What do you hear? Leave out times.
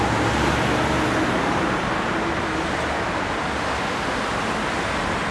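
Steady city street traffic noise.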